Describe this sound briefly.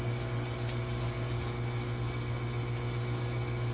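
Microwave oven running: a steady low hum.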